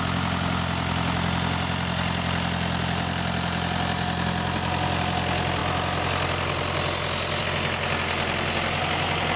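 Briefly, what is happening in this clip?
Vintage Fordson tractor engine running steadily at a constant, low engine speed while the tractor pulls a plough through stubble.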